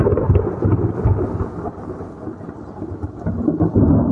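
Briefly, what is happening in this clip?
Thunder.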